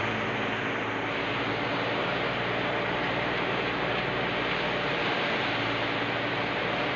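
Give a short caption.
Tractor-driven wheat thresher running steadily while wheat straw is fed into it: a dense, constant mechanical rush over the even note of the Belarus tractor's diesel engine driving it.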